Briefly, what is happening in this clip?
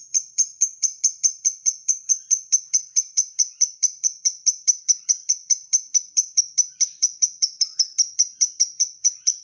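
Fischer's lovebird giving its long 'ngekek' trill.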